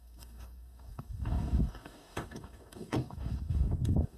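Handling noise close to a parked snowmobile: muffled rustling thumps and a couple of sharp clicks, the loudest a little before 3 seconds in. The engine is not running.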